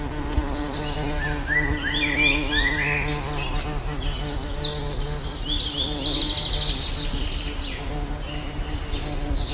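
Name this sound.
birds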